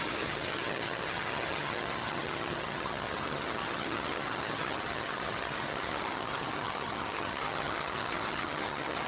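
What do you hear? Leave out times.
Mountain stream water rushing steadily over rock down a small waterfall.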